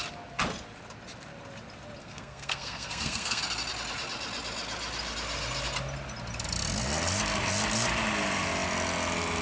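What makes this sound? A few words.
car engine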